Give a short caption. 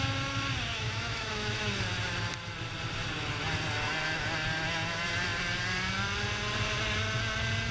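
IAME Leopard 125cc two-stroke kart engine at racing speed, heard from the driver's helmet.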